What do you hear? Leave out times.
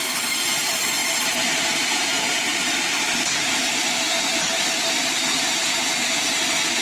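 Sawmill bandsaw ripping a sonokeling (Indian rosewood) log lengthwise. The blade gives a steady, dense noise with a steady tone in it, and it does not let up.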